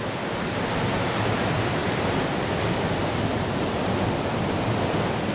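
Ocean surf breaking over rocks and washing up the shore, a loud steady rush of water.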